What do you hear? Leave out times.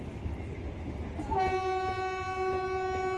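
Passenger train moving along a platform, its wheels clicking over rail joints.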